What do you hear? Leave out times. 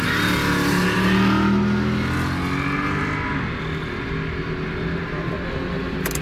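Holden VZ SS Ute's 5.7-litre V8 running at low speed, heard from inside the cabin while the car is driven slowly.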